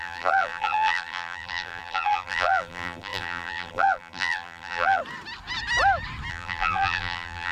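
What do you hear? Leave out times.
Snow geese calling: a steady din of high honks from a large flock.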